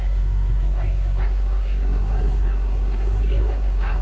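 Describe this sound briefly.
Motorboat engine running steadily under way, a loud low rumble with a steady hum over it, and wind on the microphone.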